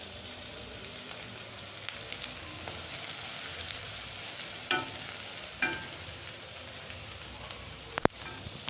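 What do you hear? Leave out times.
Rinsed omena (small sardines) sizzling in hot oil in a saucepan while being stirred with a wooden spoon, a steady hiss as the water on the wet fish cooks off. A few sharp knocks come through.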